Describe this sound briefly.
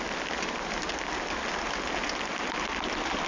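Light rain falling steadily.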